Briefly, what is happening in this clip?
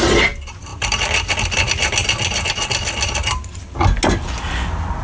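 Handheld angle grinder running steadily against a steel indicator bracket held in a vice, rough-shaping it with a constant whine.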